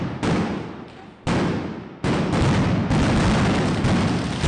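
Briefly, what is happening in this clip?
Mascletà firecracker barrage.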